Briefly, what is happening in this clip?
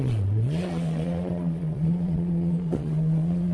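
Yamaha GP1800R WaveRunner's four-cylinder four-stroke engine running steadily under way, its note dipping and recovering briefly a few times as the throttle eases. Water rushes and splashes against the hull throughout.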